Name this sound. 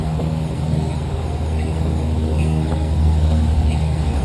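bird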